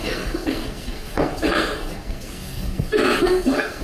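Three short coughs, the loudest near the end.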